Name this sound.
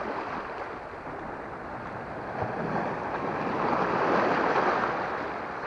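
ocean waves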